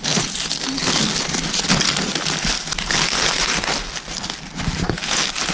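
Dry fallen leaves and twigs crackling and rustling as a hand pushes aside forest-floor litter, a dense run of small irregular crackles.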